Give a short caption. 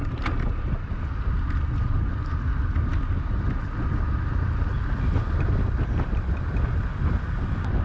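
Wind buffeting the microphone of an action camera on a moving road bicycle: a loud, steady rumble with tyre and road noise beneath.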